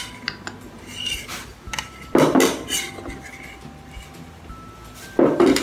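A metal spoon knocking against a bowl: a few light clinks, then two loud knocks about three seconds apart, each ringing briefly.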